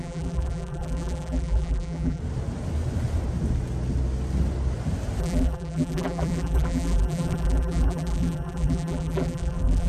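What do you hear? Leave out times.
A car driving in a typhoon downpour, heard from inside: heavy rain on the body and tyres on the flooded road over a steady low rumble.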